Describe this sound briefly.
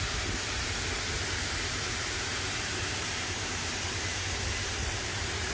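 Automatic car-wash machine running: a steady hiss of high-pressure water spray over the low hum of its motors and pumps.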